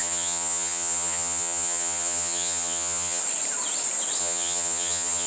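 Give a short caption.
Steady high-pitched drone of insects.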